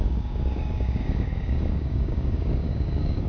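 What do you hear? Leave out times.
A 1982 Yamaha XJ750 Seca's air-cooled inline-four engine running steadily while the motorcycle rides along at road speed.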